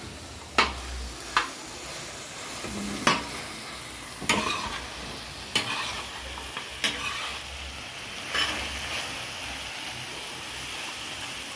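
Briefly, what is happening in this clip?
Mutton chops sizzling in oil on a flat tawa griddle.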